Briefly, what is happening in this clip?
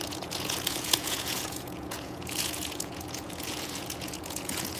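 Plastic bag crinkling and rustling as packaged yellow noodles are handled and tipped into a ceramic bowl, with occasional light clinks of dishes.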